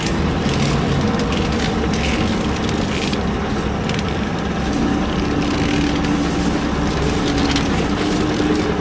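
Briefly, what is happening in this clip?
Scania R730's V8 diesel engine running steadily, heard from inside the truck's cab, with a few faint clicks.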